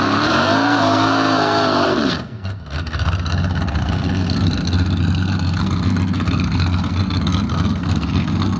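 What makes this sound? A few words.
car engine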